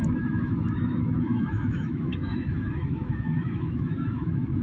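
Steady rumble of road and engine noise inside a moving taxi's cabin.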